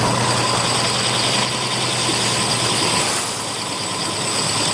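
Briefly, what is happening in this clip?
Live-steam miniature Climax geared locomotive running, with a steady hiss of steam and mechanical running noise.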